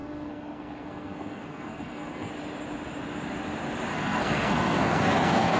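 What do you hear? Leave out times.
Avanti West Coast Class 390 Pendolino electric train running through at speed.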